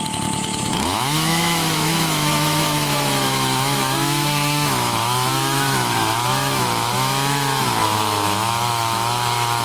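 Makita petrol chainsaw revving up about a second in and cutting into a hard dead tree stump. Its engine pitch dips and recovers again and again as the chain bogs in the hard wood, then falls as the throttle eases near the end.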